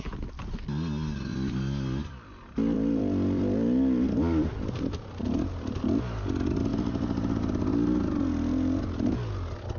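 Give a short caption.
Two-stroke enduro motorcycle engines revving in bursts over rocks, the pitch rising and falling with the throttle.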